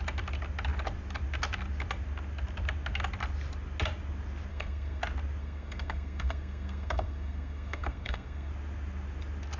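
Typing on a computer keyboard: quick, irregular keystrokes, with a steady low electrical hum underneath.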